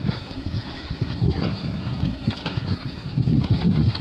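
Hoofbeats of a pony trotting on grass while pulling a carriage: soft, irregular thuds that grow louder as it draws near, loudest near the end.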